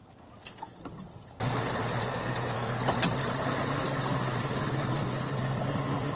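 Boat engine idling with a steady low hum, cutting in abruptly about one and a half seconds in; before that only faint small clicks.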